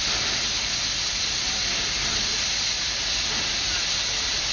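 Southern Pacific 4449, a GS-4 4-8-4 steam locomotive, standing and hissing steam steadily.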